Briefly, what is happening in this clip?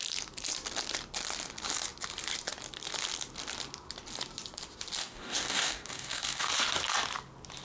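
Bubble wrap and thin plastic packaging crinkling as it is folded and wrapped around a strip of small plastic paint pots. It crackles in irregular bursts.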